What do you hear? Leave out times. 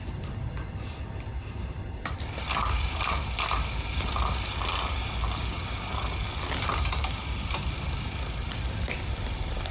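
Electric rotating cat toy running, a faint mechanical whir with clicks as its motor spins the feather wand.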